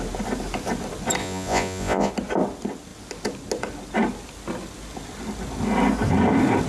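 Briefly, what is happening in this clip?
Hex screwdriver turning machine screws through an anti-backlash nut into the actuator's top plate, driven in only loosely: scattered small clicks, taps and short scrapes of the tool and screws against the parts.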